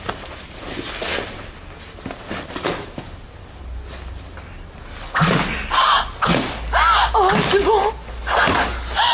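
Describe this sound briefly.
Door thuds.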